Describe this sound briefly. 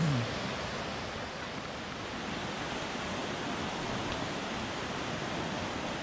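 Steady rushing of a fast mountain river pouring over rocky rapids, the water high and muddy after a night of heavy rain.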